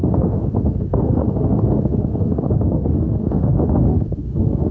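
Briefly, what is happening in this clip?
Wind buffeting the microphone.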